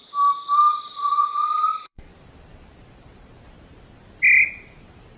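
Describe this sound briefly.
Tinamous whistling over a steady high drone of insects.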